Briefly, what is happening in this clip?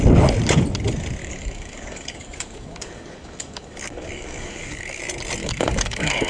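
BMX bike riding over stone paving, with tyre noise and the rattle of the bike.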